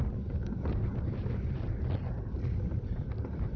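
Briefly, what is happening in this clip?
Wind buffeting a handlebar-mounted action camera on a motorcycle racing over beach sand, a steady heavy rumble with the bike's engine muffled underneath and many short knocks and rattles scattered through it.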